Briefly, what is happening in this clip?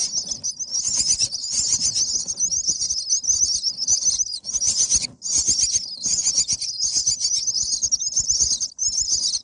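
Common myna nestlings begging to be fed: a dense, high-pitched chorus of rapid, continuous calls.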